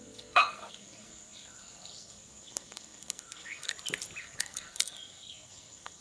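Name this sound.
pouring liquid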